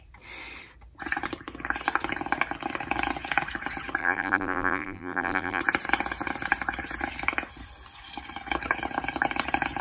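Blowing through a drinking straw into a bowl of dish soap, water and paint: a rapid bubbling gurgle that starts about a second in and eases off near the end as the mound of bubbles builds.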